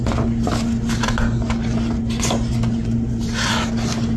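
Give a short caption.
Pages of a hardcover picture book being handled and turned: a few light taps and a soft paper rustle, over a faint steady hum.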